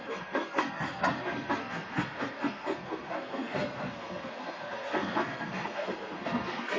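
Freight train boxcars rolling past over a grade crossing, their wheels clattering with a run of irregular clacks over a steady rumble.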